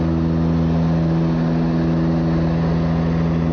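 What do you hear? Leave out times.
Steady engine drone: a loud, even low hum with a faint regular pulsing.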